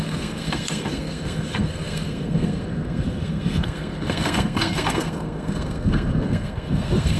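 Wind buffeting the microphone over a steady low hum, with a few light clicks.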